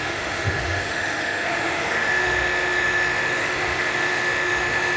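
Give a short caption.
Small corded handheld heat tool running steadily, its fan motor giving a constant high whine, as it dries freshly applied ink on a cloth towel.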